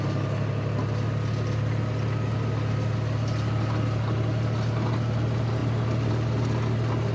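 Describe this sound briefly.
Tractor engine running steadily while pulling a Redlands straw baler working through rice stubble, a loud, unchanging low engine note mixed with the baler's machinery noise.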